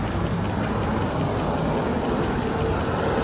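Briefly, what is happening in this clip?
Road traffic on a city street: cars passing, a steady rumble of engines and tyres.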